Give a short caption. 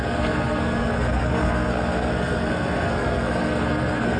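Loader engine running steadily, driving a Flip Screen S45 screening bucket as its drum rotates and sifts soil through the mesh, with occasional light knocks.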